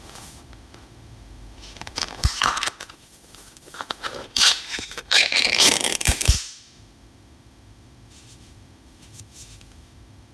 Sound effects > Objects / House appliances
Opening Can of Vienna Sausages
A small metal Vienna Sausage can is opened.
metal, can, open, tin, food